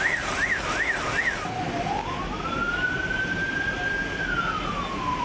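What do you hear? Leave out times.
Emergency vehicle siren.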